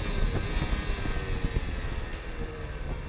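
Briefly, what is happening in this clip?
Kawasaki Ninja R's two-stroke single-cylinder engine pulling hard.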